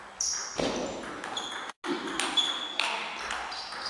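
Table tennis rally: sharp clicks of the celluloid ball off the rubber bats and the table, roughly every half second to a second, several with a short high ring and echo from the hall. A duller thump comes about a second in.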